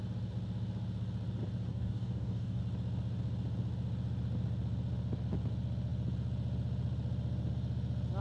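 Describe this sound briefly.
Touring motorcycle engine running steadily at cruising speed, heard from the rider's seat as a constant low drone.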